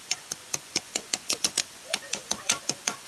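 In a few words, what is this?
hand tool tapping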